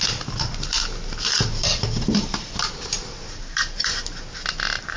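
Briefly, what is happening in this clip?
Irregular small clicks and scraping of hard plastic as a Dyson V8 vacuum's handle housing and trigger-switch cable are handled and fitted.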